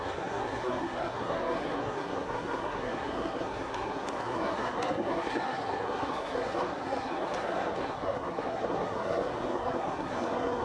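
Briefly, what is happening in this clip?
Electric commuter train running steadily along the rails: a continuous rumble of wheels on track, with a faint steady hum beneath it.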